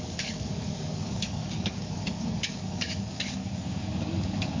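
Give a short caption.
Metal spatula clanking and scraping against a large steel wok as fried rice is tossed and stir-fried. There are about twenty sharp, irregular clacks, often in twos and threes, over a steady low rush of frying.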